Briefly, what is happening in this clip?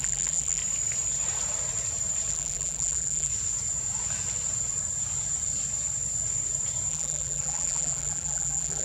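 Steady forest ambience: a constant high-pitched insect drone over a low, even rumble, with no distinct calls.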